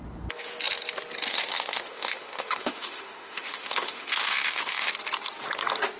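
Rustling and irregular clicks as a nylon ratchet strap is handled and pulled across a wooden board frame by gloved hands.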